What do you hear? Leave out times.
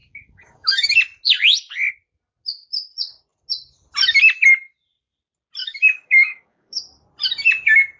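White-rumped shama singing a varied run of short phrases: clear whistles, high chirps and rattling trills.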